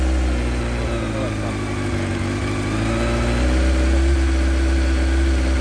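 Honda CBR600F4 inline-four engine idling just after being started. Its speed sags a little about a second in and picks up again near the middle, then runs steadily without an obvious stumble.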